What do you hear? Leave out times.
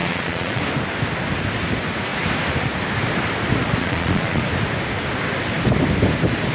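Rough sea: a steady rush of surf and breaking waves, with wind buffeting the microphone in short gusts now and then.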